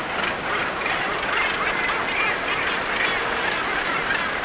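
A northern gannet colony with many gannets calling at once: a continuous din of overlapping calls, with a few nearer calls standing out in the middle.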